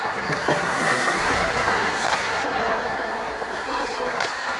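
Ice hockey game from behind the goal: a steady wash of skate blades on ice and rink noise, with players' voices and a few sharp knocks about a second in, about two seconds in and near the end.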